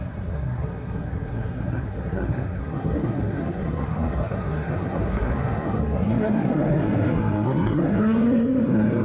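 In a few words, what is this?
snowmobile engine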